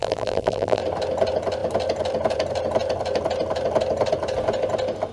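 Electric sewing machine running at a steady speed, stitching the coarse hook side of Velcro tape onto fabric with rapid, even needle strokes. It stops near the end, halting with the needle down ready to pivot at a corner.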